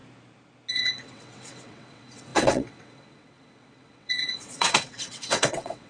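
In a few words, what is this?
barcode scanner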